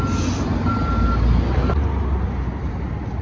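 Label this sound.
backhoe loader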